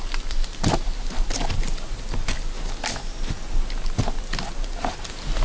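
Irregular knocks, clicks and scrapes of a climber's boots and rope against the bark of a chicle tree as he hauls himself up. Near the end they give way to a steady hiss.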